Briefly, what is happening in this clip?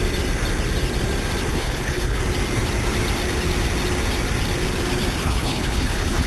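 Steady low rumble of distant engine noise, with a faint hum that comes and goes; no bird calls stand out.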